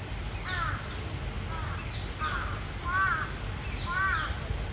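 Crow cawing five times, a series of short harsh calls, over a steady low background rumble.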